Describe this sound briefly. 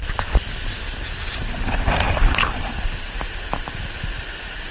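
Shallow river rapids rushing over stones.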